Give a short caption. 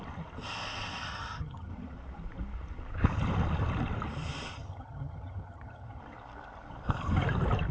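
Scuba regulator breathing heard underwater.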